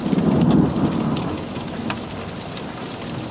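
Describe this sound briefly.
Heavy rain mixed with hail pouring down, with many sharp ticks of stones striking.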